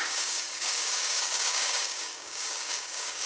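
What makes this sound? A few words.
plastic bag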